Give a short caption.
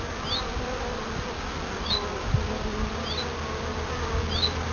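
Honeybees buzzing steadily at the hive entrance as foragers land and take off.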